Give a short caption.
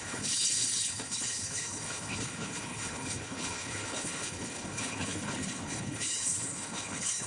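Amtrak passenger train led by a Siemens SC-44 Charger diesel locomotive rolling past close by.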